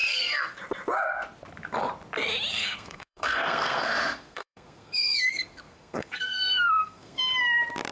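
A teenage boy's voice doing animal impressions in quick succession: short gliding calls, loud harsh yells, then high warbling whistled chirps and falling calls a little past the halfway point.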